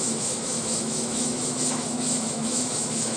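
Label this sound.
blackboard eraser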